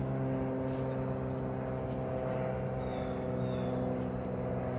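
A steady low hum runs without change, with a constant high insect-like drone over it and a few short falling chirps.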